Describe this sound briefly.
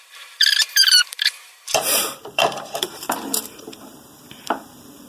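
Small handling noises from tweezers and a soldering iron working on a drone's flight-controller stack: scattered clicks and scrapes.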